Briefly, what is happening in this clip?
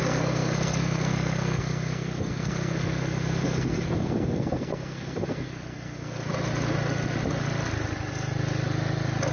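Small motorcycle engine running steadily while riding, heard from on the bike.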